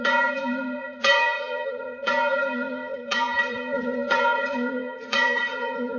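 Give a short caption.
Large swinging church bell, cast in 1972, ringing steadily for the daily noon ringing.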